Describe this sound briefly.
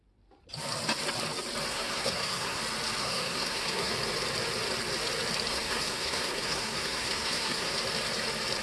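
Kitchen faucet running.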